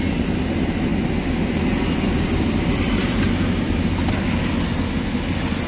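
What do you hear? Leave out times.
Steady street noise: a low traffic rumble under a constant hiss.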